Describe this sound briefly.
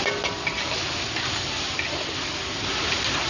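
Stir-frying in a large metal wok: a steady sizzle of nuts frying in chili paste.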